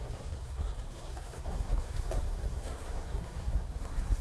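Low wind rumble on the microphone over small waves lapping against the rocky shore, with a few faint ticks.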